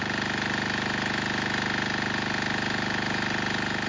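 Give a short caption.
Denyo DA-2405 diesel generator running steadily under about 1.2 kW of electric heater load, while its fuel feed is being switched over from plain diesel to a 20% water-in-diesel emulsion fuel.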